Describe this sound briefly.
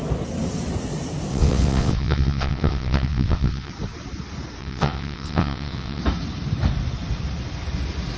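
Steam-hauled train on the move: low rumble of passing coaches.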